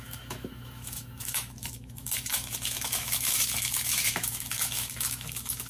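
Packaging crinkling while Blu-ray cases are handled, with scattered light clicks. The crinkling grows denser about one and a half seconds in.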